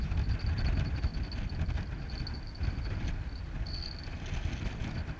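Uneven low rumble of wind buffeting the camera microphone, with a faint high-pitched tone that comes and goes.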